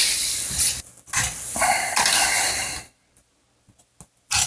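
Cables being pulled off the connectors of an LCD TV's power supply board: rustling and scraping of wire and plastic, with a few sharp clicks of connectors and latches. After a pause, a single loud click comes near the end.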